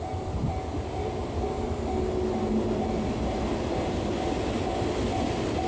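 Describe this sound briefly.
An electric train passes.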